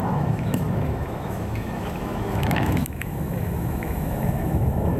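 Steel pétanque boules clacking against each other on a gravel court: a few sharp metallic clicks about three seconds in and another near the end, over a loud, steady low outdoor rumble.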